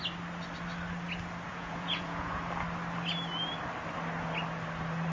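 Small birds chirping outdoors: a handful of short, high chirps about a second apart, one trailing into a brief whistle, over a steady low hum.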